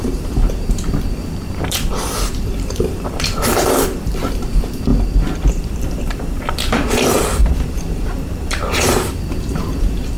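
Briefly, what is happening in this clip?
Close-miked chewing of mouthfuls of spicy chicken masala in gravy, eaten by hand.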